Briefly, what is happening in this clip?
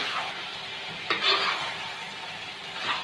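Marinated chicken pieces sizzling as they sauté on a high flame in a metal pot. A metal ladle stirs them, scraping and knocking sharply against the pot a few times.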